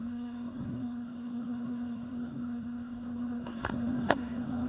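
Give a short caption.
Old Loren Sid four-blade ceiling fan running, its motor giving a steady low electrical hum.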